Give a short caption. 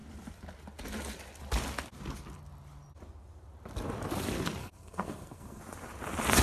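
Mountain bike ridden along a dirt woodland trail past the camera, its tyres crunching and rustling over twigs and leaf litter in several noisy passes.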